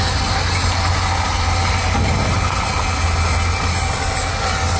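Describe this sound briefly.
Huina remote-control excavator working: a steady low hum with the whir of its motors, the pitch shifting now and then as the arm and tracks move.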